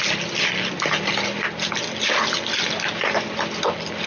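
Parcel packaging being unpacked by hand: rustling and crinkling with a quick series of sharp clicks and snaps of paper and plastic. A steady low hum runs underneath.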